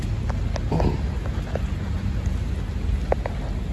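Light rain falling outdoors, with scattered drops ticking on wet surfaces over a steady low rumble.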